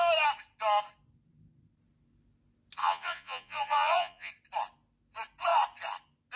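Bender's recorded robot voice speaking short phrases: one phrase at the start, then, after a pause of about two seconds, a quick run of further phrases. The voice sounds thin and telephone-like.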